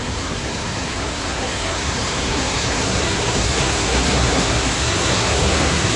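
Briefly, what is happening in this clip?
Water rushing down a man-made rock cascade waterfall: a steady rush of noise that grows gradually louder.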